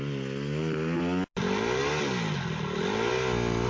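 Dirt bike engine revving, its pitch rising and falling as the throttle is opened and closed. About one and a half seconds in it drops out briefly and then a second dirt bike is heard revving up and down repeatedly.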